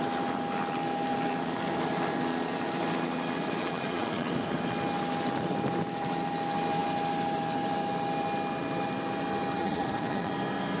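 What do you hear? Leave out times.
Helicopter engine and rotor noise heard from inside the cabin in flight: a steady drone with constant high tones.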